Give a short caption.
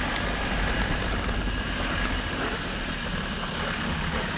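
Motorcycle engine running steadily while riding a rough unpaved track, with road and wind noise throughout.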